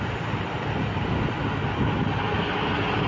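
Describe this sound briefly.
Steady road noise of a motor scooter riding through traffic, with a few short vehicle horn toots.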